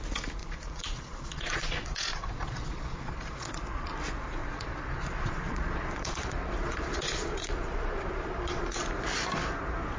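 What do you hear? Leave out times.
Handling noise as a multimeter is unzipped from its soft case and its test leads are laid out: scattered rustles and crinkling.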